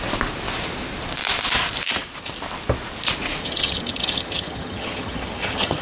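Hands handling and flexing a DICOTA TabGuard tablet sleeve with a leather-look outside and a felt lining: scattered rustles and creaks of the case material. The two loudest come about one and one and a half seconds in.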